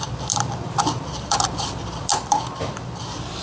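Irregular small metal clicks and taps as the master cylinder pushrod of a new Hydro Boost brake booster is pressed in and let spring back against its return spring, checking that it moves freely.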